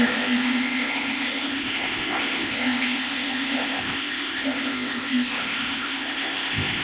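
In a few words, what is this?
motor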